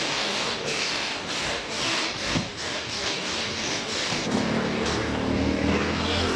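Workshop street noise: repeated rasping strokes, about two a second, with a low steady hum coming in about four and a half seconds in.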